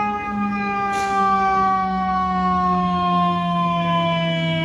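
Fire engine's mechanical siren winding down in one long, slowly falling wail as the rig approaches. A short hiss comes about a second in.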